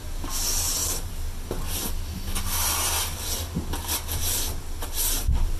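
A paintbrush scrubbing and dabbing acrylic paint onto a rough, textured canvas in several short, scratchy strokes, with a sharp knock near the end, over a steady low hum.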